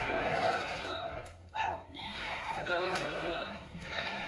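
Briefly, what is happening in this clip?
Sheep bleating over and over, one wavering call after another.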